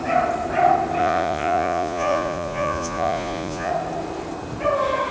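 Beagles baying, a run of overlapping pitched calls with hardly a break.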